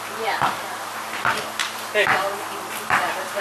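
A basketball being dribbled on a court surface: four single bounces at an even pace, a little under one a second.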